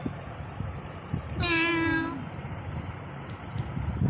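A cat meowing once: one long, steady call a little under a second long, about halfway through.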